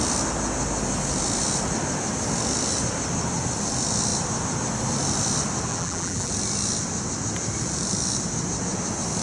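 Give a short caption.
Robinson's cicada (Neotibicen robinsonianus) calling.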